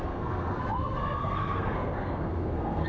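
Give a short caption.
Mine-train roller coaster running along its track: a loud, steady rumble of the train on the rails with wind noise.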